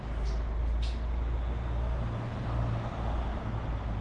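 Street traffic: a steady low engine rumble from a nearby road vehicle, with two brief high hisses about half a second and a second in.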